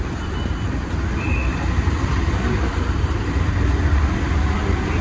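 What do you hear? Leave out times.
Busy kerbside traffic noise.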